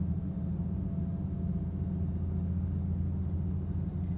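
MAN truck's diesel engine and road noise heard inside the cab while driving, a steady low drone.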